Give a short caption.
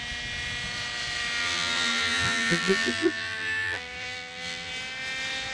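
Webra 50 two-stroke glow engine of a radio-controlled coaxial helicopter running in flight, a steady high-pitched whine with rotor hum. Its pitch drifts slightly.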